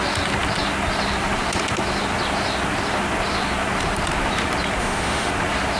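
A few scattered computer keyboard keystrokes, short sharp clicks, over a steady hiss and low hum from the recording.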